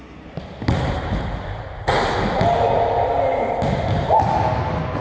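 A basketball bouncing and striking during dunk attempts, with a sharp knock about a second in and a louder stretch from about two seconds on.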